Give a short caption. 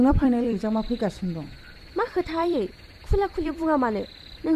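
Crickets chirping steadily.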